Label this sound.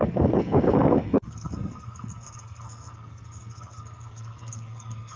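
diesel locomotive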